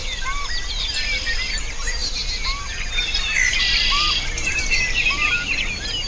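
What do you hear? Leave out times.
A run of different animal calls: dense high chirping calls.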